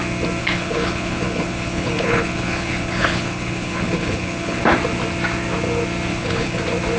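Steady electrical hum with faint knocks and taps from a wooden rolling pin working play dough on a tabletop, one sharper knock about four and a half seconds in.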